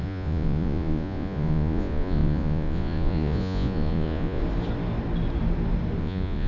Hukou Station, Hukou Township - Train traveling through
Train traveling through, At the station platform